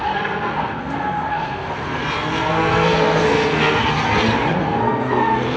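Drift cars sliding in tandem: engines revving hard and tyres squealing, getting louder about two and a half seconds in.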